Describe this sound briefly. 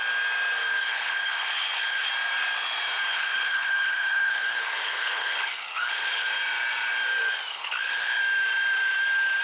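Electric variable-speed rotary buffer with a wool pad spinning at speed against a car's paint, a steady high whine with the rub of the pad on the panel.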